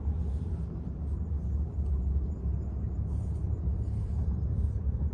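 Steady low outdoor rumble of background noise.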